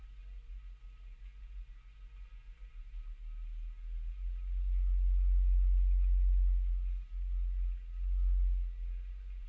among a collection of clay urns beside a hanok in the Damyang bamboo forest area...2 narrow mouth-piece water jugs...
전라남도, 대한민국